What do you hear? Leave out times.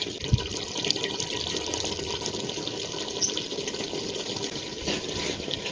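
Thick lobia daal simmering in oil in a large aluminium pot while a wooden spoon stirs it: a quiet, steady hiss with many small pops and ticks.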